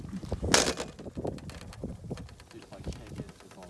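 Ice glaze on a metal parking sign cracking: one sharp crack about a second in, then a run of small crackles and ticks as the ice breaks up.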